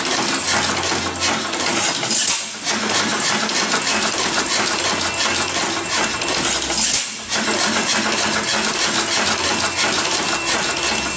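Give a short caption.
5 HP Galloway round-rod hit-and-miss engine running on its saw rig, barn-fresh and run for the first time in a long time.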